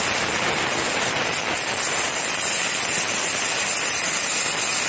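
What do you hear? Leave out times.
CNC plasma cutter torch cutting steel plate: a loud, steady crackling hiss of the plasma arc and its air.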